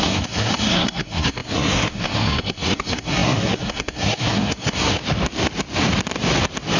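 Aerial firework shells bursting in a rapid, unbroken finale barrage, several bangs a second. The sound is so loud that the recording is overloaded and distorted.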